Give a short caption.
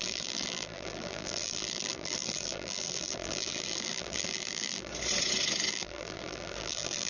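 Turning tool cutting a black walnut bowl blank spinning on a wood lathe: rough scraping cuts in rapid, irregular bursts over the lathe motor's steady hum, typical of roughing an uneven blank.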